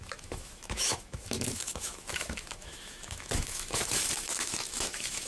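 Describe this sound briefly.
Clear plastic shrink wrap crinkling and tearing as it is stripped off a sealed cardboard box of trading-card packs: an irregular run of crackles and rips.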